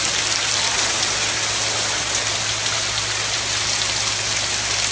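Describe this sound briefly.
Steady rain falling onto floodwater: a constant hiss with faint pattering.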